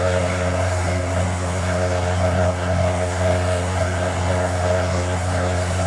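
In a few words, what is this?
gas torch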